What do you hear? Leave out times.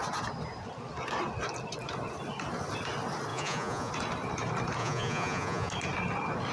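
Light, scattered clicks and knocks of wooden beehive boxes and covers being handled.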